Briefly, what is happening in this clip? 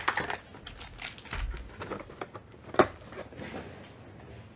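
Foil trading-card packs crinkling and rustling as they are handled and lifted out of an opened cardboard box, in a few louder stretches with scattered clicks and taps.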